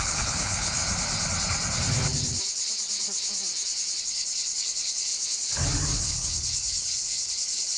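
Steady, high-pitched chorus of chirping insects, with a low background rumble that drops out for about three seconds in the middle.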